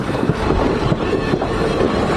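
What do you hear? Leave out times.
A steam-hauled excursion train's tender and passenger coaches rolling past close by, their steel wheels on the rails making a steady, dense rattle of many quick clicks.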